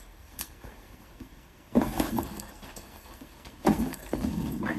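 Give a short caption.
A puppy making short yaps and growls as it plays with a curtain.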